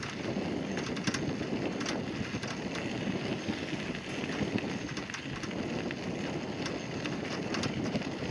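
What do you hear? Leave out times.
Bicycle tyres rolling over a gravel and sand path: a steady crunching hiss full of small crackles and ticks from the grit under the wheels.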